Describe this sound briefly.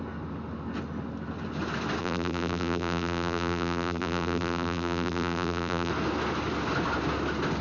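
Laimet HP 25 tractor-driven wood chipper running steadily.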